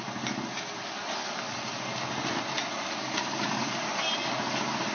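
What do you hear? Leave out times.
An engine running amid steady street noise.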